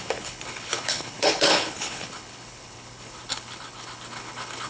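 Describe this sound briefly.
Desk handling sounds: a few light clicks.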